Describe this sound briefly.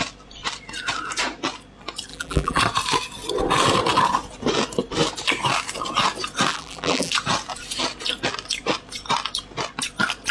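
Hard ice being bitten and chewed close to a lapel microphone: a dense run of sharp crunching cracks.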